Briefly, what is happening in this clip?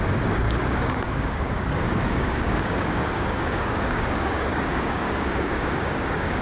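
Steady rushing of floodwater and heavy rain in a flash flood, a river in spate tearing between its banks, with a few brief sharp clicks.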